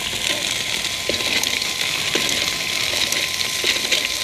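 Chicken drumsticks and burger patties sizzling on a foil-lined barbecue grill: a steady hiss with scattered small pops and crackles.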